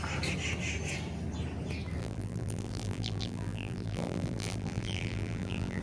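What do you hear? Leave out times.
Birds chirping and twittering: many short, high chirps with a stretch of rapid chattering, scattered throughout, over a steady low hum.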